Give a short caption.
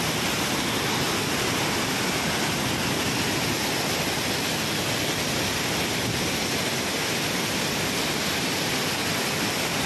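A waterfall pouring over rocks: a loud, steady, unbroken rush of falling water.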